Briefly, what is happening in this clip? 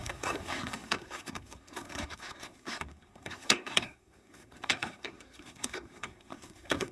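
Irregular plastic scraping and sharp clicks as a flathead screwdriver and fingers pry a flasher relay out of its socket behind the dashboard trim.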